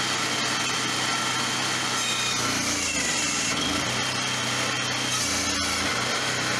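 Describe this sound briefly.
Small engine of a homemade hydraulic backhoe digger running steadily.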